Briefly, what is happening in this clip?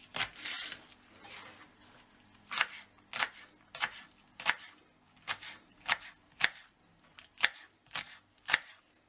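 Kitchen knife chopping long green peppers on a wooden cutting board.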